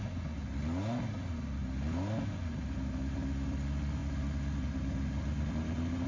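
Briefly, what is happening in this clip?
Kawasaki Z1 900's air-cooled inline four-cylinder engine running while the throttle is blipped over and over.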